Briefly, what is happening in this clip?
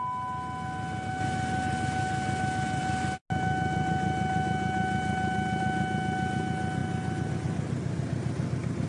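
Diesel train running along the track, a steady engine rumble mixed with rail noise.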